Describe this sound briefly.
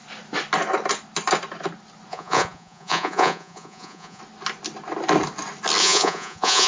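Ratchet wrench clicking back and forth in short strokes as a bolt holding a bracket is tightened down. The strokes come in groups.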